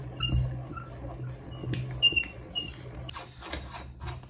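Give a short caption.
Hand-cranked cast-metal meat grinder being turned as it pushes out chocolate.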